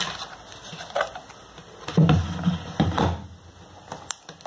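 Multimeter test leads and plastic probes being handled on a table: a few scattered clicks and knocks, the loudest two about two and three seconds in, then a couple of light ticks near the end.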